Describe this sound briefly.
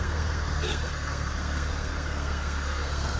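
Engines of a convoy of SUVs running as the cars move off, a steady low rumble.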